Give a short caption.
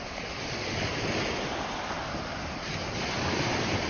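Small Baltic Sea waves breaking and washing up onto a pebbly sand beach.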